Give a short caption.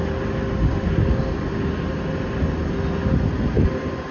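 Construction machinery running steadily: the low rumble of crane and heavy-equipment engines with a steady high-pitched whine over it, and a few low thumps.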